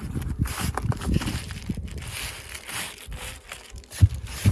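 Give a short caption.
Wind buffeting the microphone in an uneven low rumble, with scattered knocks and rustles as wooden hive parts and a screened frame are handled and set in place on the hive.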